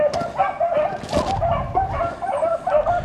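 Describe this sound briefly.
Pack of beagles baying in chorus as they run a rabbit on its scent, voices overlapping thick and fast.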